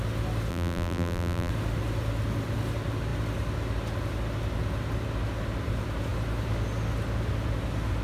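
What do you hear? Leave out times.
Steady low mechanical hum with a constant pitched drone and a hiss of background noise, as from an engine or machine running without change.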